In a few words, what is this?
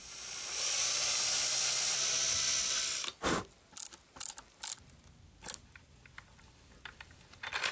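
drill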